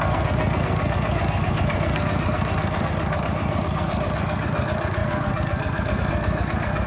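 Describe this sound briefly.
Hinota single-cylinder horizontal diesel engine running steadily with a rapid, even chugging beat while it drives a coupled water pump.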